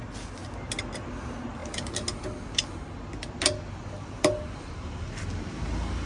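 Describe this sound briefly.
Ratchet wrench clicking on a car's wheel bolt as the handle is worked back and forth, in short runs of quick clicks.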